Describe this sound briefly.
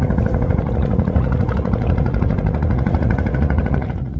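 An engine running steadily at an even speed.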